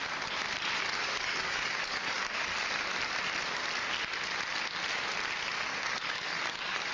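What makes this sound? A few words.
crowd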